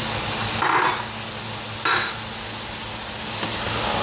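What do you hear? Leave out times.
Potato cubes tipped into a pan of minced meat and peas frying in oil.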